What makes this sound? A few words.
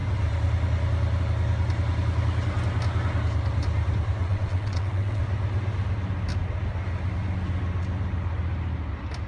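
tow truck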